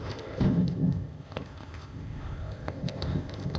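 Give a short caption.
Stunt scooter riding on skatepark concrete: a steady low rumble of wheels and motion, broken by several sharp clacks of the scooter against the ground.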